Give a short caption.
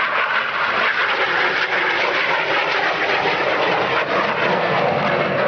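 Jet noise from an IAR 99 Soim jet trainer's single Rolls-Royce Viper turbojet as it flies overhead, steady throughout, slowly dropping in pitch as the aircraft draws away.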